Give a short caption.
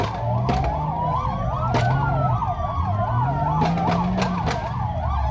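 Police car sirens sounding together.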